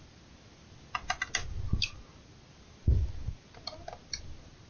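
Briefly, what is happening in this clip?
Scattered sharp clicks and taps of a laptop's plastic casing and a small tool being handled on a work mat.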